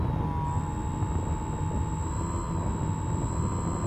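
RC airplane's motor whining in flight, heard from a camera mounted on the plane, its pitch dipping slightly about half a second in and then holding fairly steady. Heavy wind rush on the camera runs underneath.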